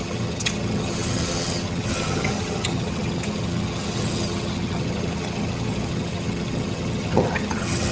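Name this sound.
drinking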